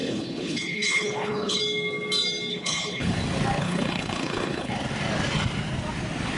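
Background chatter of people amid general ambient noise. In the middle a steady pitched tone with overtones, like a horn, is held for about two seconds and cuts off abruptly.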